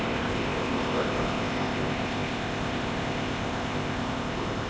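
A steady, unchanging mechanical rumble and hum of vehicles, with faint steady tones.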